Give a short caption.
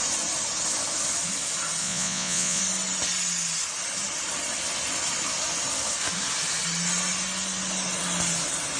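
CNC plasma cutter torch cutting square steel tube: the plasma arc makes a steady, loud hiss.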